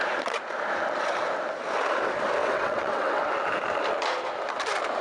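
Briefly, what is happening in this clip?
Skateboard wheels rolling over concrete, with sharp clacks of the board hitting the ground and landing. The sound breaks off abruptly a few times where the takes are cut together.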